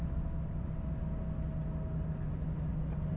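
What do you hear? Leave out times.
Volvo FH 540 truck's 13-litre inline-six diesel and tyres running steadily at highway speed, a low drone with a thin whine that slowly falls in pitch.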